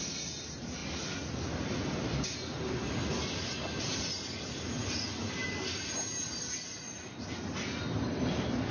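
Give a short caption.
A train's cars rolling past, a steady rumble with clicking over the rail joints and high-pitched wheel squeals coming and going.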